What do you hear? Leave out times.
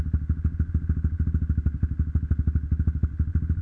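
Motorcycle engine idling after a cold start through an aftermarket NOB1 Neo SS exhaust fitted with a dB booster insert: a steady, rapid exhaust pulse.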